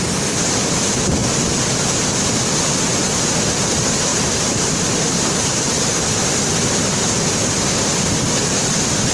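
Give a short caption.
Glacial meltwater rushing hard and steadily, a constant loud rush of water without pause.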